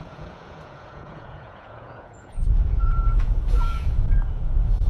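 A truck's reversing alarm beeps twice, short and high. Under it, a loud low rumble starts suddenly about two and a half seconds in.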